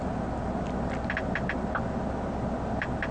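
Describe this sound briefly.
Quick light clicks of typing on a smartphone's on-screen keyboard, in three runs.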